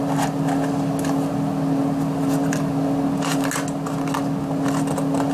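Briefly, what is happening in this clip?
Scissors snipping and cutting a door opening into a homemade dollhouse wall: scattered small clicks of the blades.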